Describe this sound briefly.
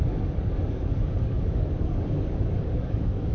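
Car cabin road noise.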